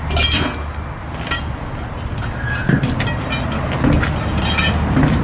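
Metal clanks and knocks as a heavy truck wheel is fitted onto its hub and studs, several sharp hits over a few seconds. A steady low rumble of machinery runs underneath.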